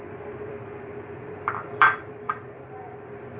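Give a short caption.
Three quick clinks of a glass bowl knocking against a steel cooking pot.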